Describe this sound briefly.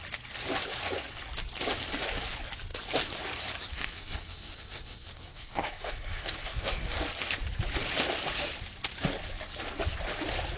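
A dog splashing and wading in a garden pond, the water sloshing and splashing in irregular bursts.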